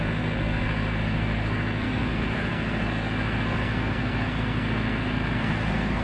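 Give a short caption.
Landini 2-55 tractor engine running steadily.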